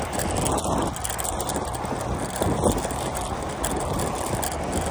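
Wind rushing over the microphone and tyre rumble of a road bike rolling along a paved path, a steady low noise with a few louder gusts.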